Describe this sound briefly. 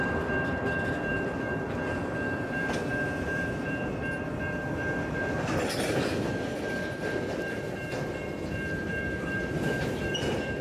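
A freight train of tank cars rolling past a grade crossing: a steady rumble and rattle of wheels on the rails, with the crossing's warning bell ringing as a constant high tone throughout.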